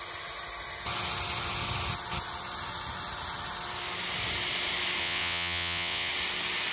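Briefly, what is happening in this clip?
Angle grinder with a sanding disc running against a bamboo cup spinning on a wood lathe: a steady, loud abrasive grinding over the motor's whine.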